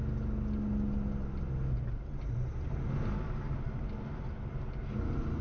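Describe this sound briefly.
Kenworth prime mover's diesel engine running at road speed, pulling a loaded triple road train.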